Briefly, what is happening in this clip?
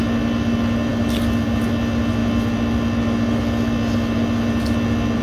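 Air conditioner running with a loud, steady hum, the main sound throughout, with faint clicks and smacks of hand-eating and chewing over it.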